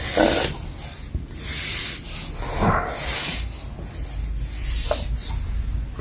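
Brush pen tip dragged across paper in three long strokes, each a faint scratchy hiss, followed by softer rustling.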